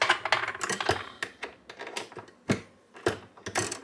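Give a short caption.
Irregular sharp clicks and metallic clacks of an RCBS bench priming tool working through brass 45-70 cases: the handle pressed down to its stop as each primer is seated, and brass cases set in and lifted out.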